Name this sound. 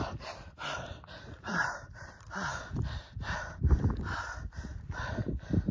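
breathing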